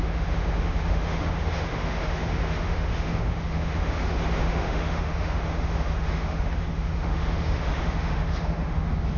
The Samangeum Seawall (새만금 방조제) was completed in 2006 and extends out into the West Sea. Arriving at night we could hear a constant, very dense and largely undifferentiated sound coming from activity out to sea although there were few lights visible on the ocean. The seawall is near the large port of Gunsan. A continuous recording was made, and various filters have been applied so as to explore aspects of the sound that was recorded.